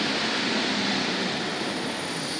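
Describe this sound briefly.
Passenger trains passing along a station platform: a loud, rushing running noise with spells of wheels clattering over rail joints.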